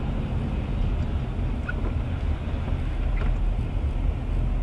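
Steady low rumble of a moving vehicle with wind noise on the microphone, with a few faint ticks; it cuts off suddenly at the very end.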